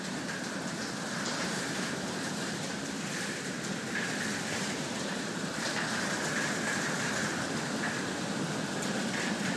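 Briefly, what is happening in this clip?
Heavy hail pelting down with rain: a dense, steady hiss of falling ice and water, peppered with many sharp clicks of individual hailstones striking the ground and plants.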